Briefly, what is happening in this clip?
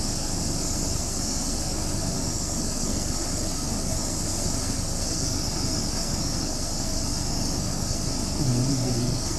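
Steady outdoor background noise: a low, constant rumble of the kind made by distant traffic or wind, under an unbroken high hiss. No bird calls stand out.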